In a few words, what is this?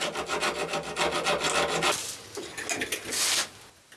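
file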